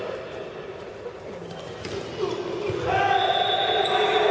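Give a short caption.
A handball bouncing on a sports-hall floor, repeated sharp thuds echoing in the large hall, with voices calling out.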